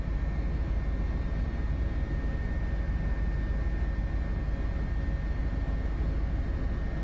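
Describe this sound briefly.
Helicopter cabin noise: the engine and rotor give a loud, steady drone with a thin, constant high whine above it.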